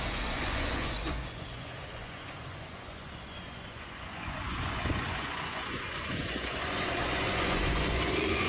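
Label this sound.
dump truck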